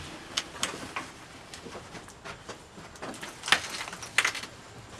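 Broken glass crunching and cracking: a scatter of sharp, irregular cracks and clinks, the loudest a little before four seconds in and again about half a second later.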